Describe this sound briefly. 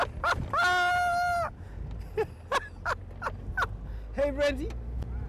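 Open safari Land Rover's engine rumbling low as it drives.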